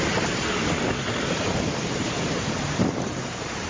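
Loud, steady rushing noise, with a brief bump about three seconds in.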